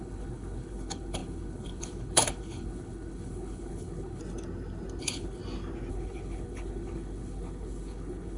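Plastic power-switch and inlet housing of a 3D printer being pulled out of its frame cutout: one sharp click about two seconds in as it comes free, with a few fainter clicks of handling. A low steady hum runs underneath.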